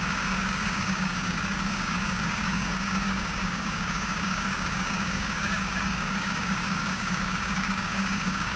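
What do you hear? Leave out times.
Piper PA-18-150 Super Cub's 150 hp Lycoming four-cylinder engine and propeller running steadily at reduced approach power, with air rushing past a camera mounted outside on the float struts.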